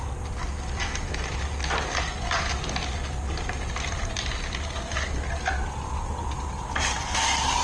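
Irregular small clicks, taps and water sloshing from hands working at the clear globe fitting of a DIY siphon sluice sitting in a water-filled plastic tub, over a low steady hum. A louder sharp click and rustling splash about seven seconds in.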